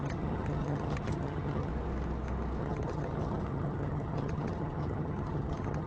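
Car engine and exhaust with a low, steady drone while driving, heard from inside the cabin.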